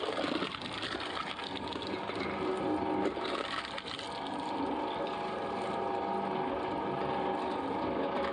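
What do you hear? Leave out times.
Twin-shaft shredder running, its toothed blades crunching and tearing aluminium drink cans over the steady hum of its drive. Short sharp clicks and knocks from the cans breaking come and go throughout.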